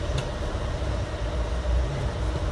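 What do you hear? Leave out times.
Steady low rumble with a constant faint hum, like an engine running nearby, and a few sharp clicks.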